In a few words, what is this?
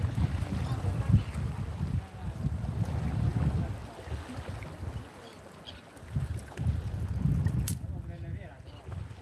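wind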